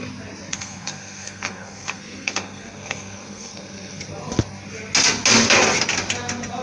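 Scattered light clicks and taps, with a louder rustling scrape about two-thirds of the way in and a shorter one near the end, over a faint steady low hum.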